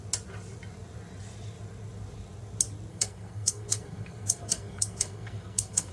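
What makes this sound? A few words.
wire handling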